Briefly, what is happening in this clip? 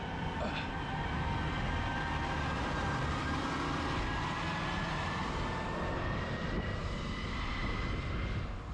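A vehicle driving, with a steady rumble and a faint high whine that slowly rises and falls.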